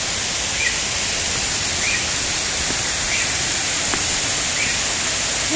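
Outdoor forest ambience: a steady, even rushing hiss, with a small bird giving a short chirp about every second and a quarter.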